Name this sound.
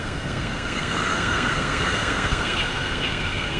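ocean waves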